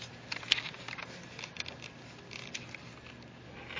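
Light clicks and taps from handling a small stone specimen and a UV flashlight, with one sharper click about three quarters of a second in, over quiet room noise.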